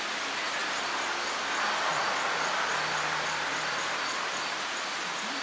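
Outdoor ambience: a steady rushing hiss, swelling slightly about one and a half seconds in, with faint high chirps repeating evenly about twice a second.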